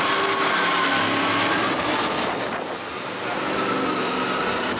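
V8 engines of Late Model stock cars running at racing speed as the cars pass through the oval's turn, one car going by close. The engine noise dips briefly about three seconds in, then rises again.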